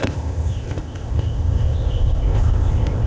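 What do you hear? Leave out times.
Hands pushing and working a rubber wiring-harness boot and grommet into a car's door jamb.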